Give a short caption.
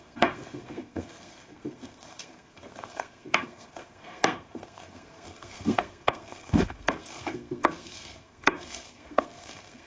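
Wooden pestle pounding in a small wooden mortar.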